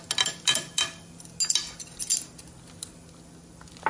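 Metal spoon clinking against the side of a stone-coated pan while stirring simmering broth: several sharp clinks in the first two and a half seconds, then quieter, with a brief falling tone about four seconds in.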